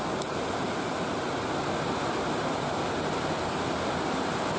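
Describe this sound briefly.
Breaking surf and rushing seawater.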